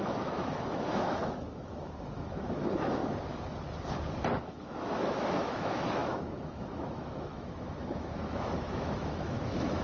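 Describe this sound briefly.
Sea water surging and splashing.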